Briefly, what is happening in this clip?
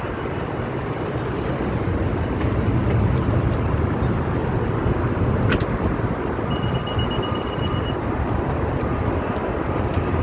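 United Boeing 757 on final approach, its jet engines growing steadily louder over street traffic noise.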